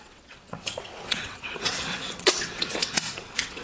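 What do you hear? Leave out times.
Eating by hand: a run of irregular wet mouth smacks and clicks from chewing and finger-licking.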